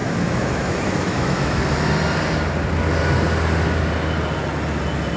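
Street traffic: steady hum of car and light-truck engines running and passing, growing a little louder for a second or so midway as a vehicle goes by.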